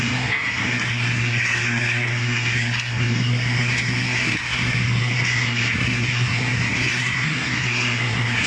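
M&J 4000 waste shredder's cutter shafts turning and tearing up mixed plastic and rubbish. A steady low drive hum runs under frequent sharp cracks and crunches, with brief dips in level about a half, three and four and a half seconds in.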